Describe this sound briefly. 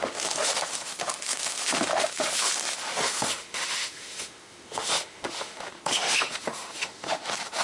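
Foil trading-card pack wrappers crinkling and tearing as a card box is opened and a pack is ripped open by hand, in spells of crackling with short pauses between them.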